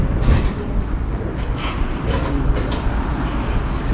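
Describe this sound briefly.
A television replay of the 1980 hockey game, heard through the TV's speaker.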